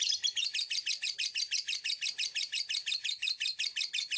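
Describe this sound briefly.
Lovebird giving a long ngekek: a fast, unbroken chattering trill of shrill notes that runs for more than half the time.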